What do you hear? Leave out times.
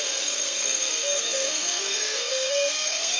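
CNC router running, its spindle cutting a curved part out of a thin wooden sheet. A steady high whine sounds with a lower tone that steps up and down in pitch as the machine moves along the curve.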